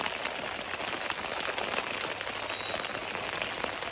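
Rain falling on a tent canopy, heard from inside the tent: a faint, steady hiss with scattered small ticks of drops hitting the fabric.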